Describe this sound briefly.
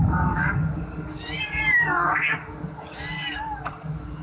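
Cats meowing: a string of short, high, rising-and-falling meows.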